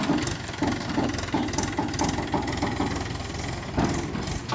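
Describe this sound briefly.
Mahindra 475 DI tractor's diesel engine running as the tipping trailer's bed comes down.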